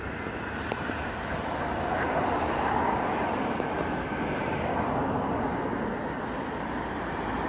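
Steady noise of road traffic going by, swelling a little midway, with two faint clicks.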